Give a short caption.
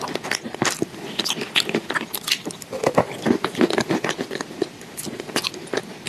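Close-miked mouth sounds of eating a thick, creamy paste and a crumbly chunk dipped in it: wet, sticky clicks and smacks with biting and chewing, many small sharp clicks coming irregularly throughout.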